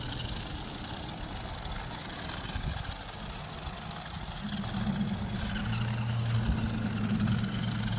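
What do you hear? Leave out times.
Small 1/20-scale dual-motor 4WD RC truck running over asphalt: its electric motors and gears give a steady mechanical whir with its tyres rolling on the pavement, changing in pitch as it speeds up and slows down.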